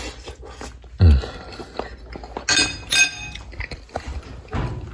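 A metal fork clinks twice against a ceramic plate, a fraction of a second apart, each strike ringing briefly.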